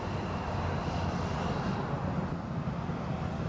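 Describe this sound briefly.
A dense stream of motorcycles passing along a dual carriageway, their engines and tyres blending into one continuous, steady noise.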